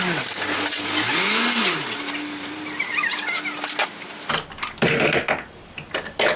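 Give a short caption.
Repeated clicks and knocks of household items being handled and moved while tidying.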